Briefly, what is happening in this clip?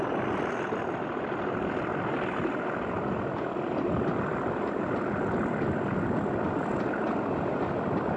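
Class 37 diesel locomotive's English Electric V12 engine working hard under power, heard from an open carriage window close behind it, over wheel and rail noise.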